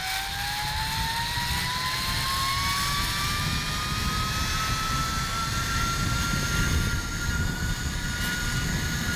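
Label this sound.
zip line trolley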